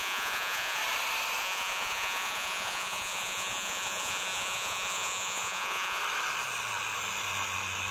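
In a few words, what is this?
angle grinder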